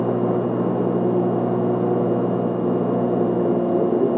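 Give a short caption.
A steady hum made of several held low tones.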